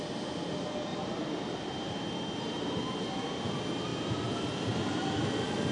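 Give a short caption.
Electric multiple unit pulling out along the platform: its traction motors whine, several tones rising slowly and steadily in pitch as it gathers speed, over the rumble of the wheels on the rails.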